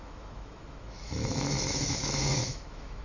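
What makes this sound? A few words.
snoring person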